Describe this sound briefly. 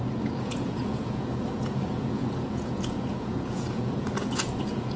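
Close-miked eating of corn on the cob.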